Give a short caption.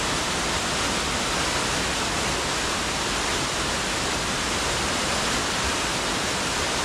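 Kaiko Falls, a tall waterfall plunging down a gorge wall, making a steady, loud rush of falling water that does not change.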